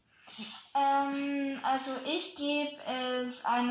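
A girl singing a run of long held notes with no instrument beneath, starting about a second in.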